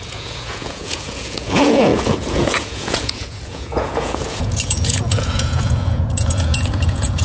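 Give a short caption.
A bunch of keys jangling and clinking as it is carried.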